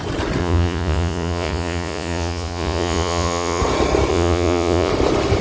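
Motor scooter engine running steadily while riding uphill, with wind rumbling on the microphone.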